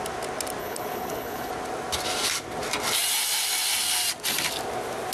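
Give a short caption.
Cordless electric screwdriver driving screws into a server's metal drive cage.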